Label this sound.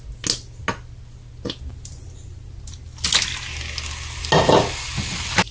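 frying chicken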